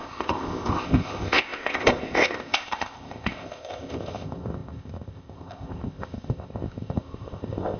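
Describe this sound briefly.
Skateboard wheels rolling on concrete, with repeated sharp clacks of the board: tail pops, landings and board slaps.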